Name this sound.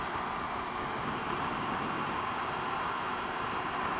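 motorcycle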